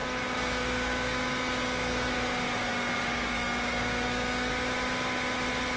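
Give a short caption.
Nitro RC helicopter's glow engine and rotors running steadily in a hover, a loud high-pitched whine heard from a camera riding on the helicopter.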